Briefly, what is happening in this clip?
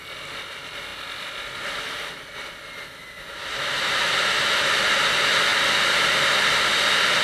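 Motorcycle ride heard from an action camera mounted on the bike.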